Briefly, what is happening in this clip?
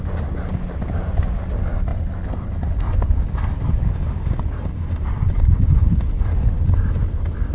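Hooves of a ridden horse striking a dry dirt track in quick, even hoofbeats.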